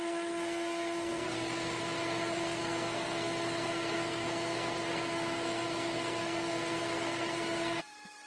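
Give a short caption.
Sandblast cabinet in use.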